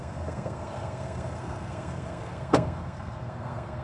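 A Mercedes-Benz Sprinter van's driver's door shutting once, a single sharp slam about three-quarters of the way through, over a steady low background hum.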